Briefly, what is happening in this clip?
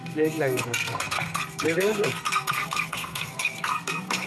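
A spoon stirring liquid in a small cup, clinking quickly and repeatedly against its sides.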